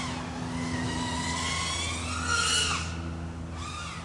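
3.5-inch TANQ S micro FPV quad's 1404 4000 KV brushless motors and props whining, the pitch rising and falling with throttle. The pitch rises highest about two and a half seconds in.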